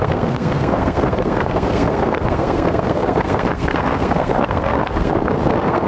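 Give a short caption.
Wind rushing over the microphone on a moving motorcycle, mixed with the motorcycle's engine and road noise.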